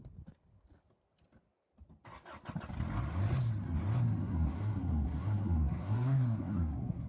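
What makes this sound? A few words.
car exhaust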